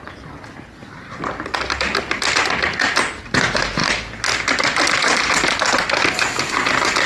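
Empty plastic water bottle crinkling and crackling in quick, irregular clicks as it is squeezed and shaken. It starts about one and a half seconds in and breaks off briefly near the middle.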